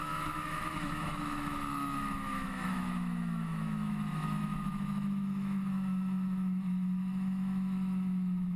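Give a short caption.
Honda CBR1000RR sportbike's inline-four engine at speed on a race track, heard from onboard with wind rush over the bike. The engine note climbs and drops several times as the throttle is opened and rolled off through the corners.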